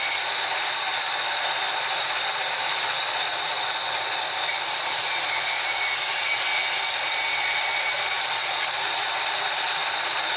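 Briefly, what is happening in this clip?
Sawmill band saw running steadily, its blade cutting lengthwise through a plank of wood as it is pushed through. The noise is loud and unbroken, without pauses.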